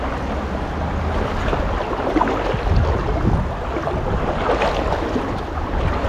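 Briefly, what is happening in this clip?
River water rushing, with wind buffeting the microphone in low gusts.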